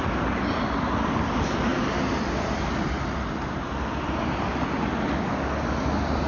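Steady road traffic noise, which cuts off abruptly near the end.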